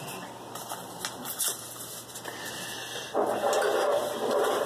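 A few light clicks, then, from a little past halfway, a couple of seconds of paper rustling and crinkling as a sheet of paper is handled.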